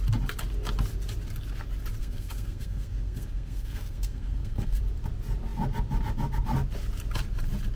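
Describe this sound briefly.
Soft paper rustling and crinkling as fingers fold and press the legs and body of an origami spider.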